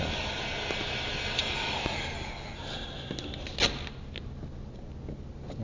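Handheld electric heat gun blowing steadily, its fan motor humming under a rushing hiss, as vinyl wrap film is warmed and squeegeed down. The hiss eases about halfway through, and a single sharp click comes about three and a half seconds in.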